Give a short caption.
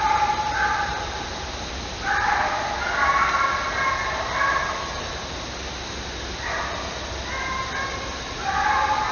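A pack of beagles baying as they run a hare's trail, in several bursts of overlapping howls of different pitches with short pauses between. A steady background hiss runs underneath.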